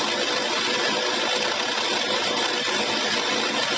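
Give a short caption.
Mollar HD-826 rotary hammer drill running steadily under load, its 65 mm (2-inch) hollow core bit cutting into a masonry wall.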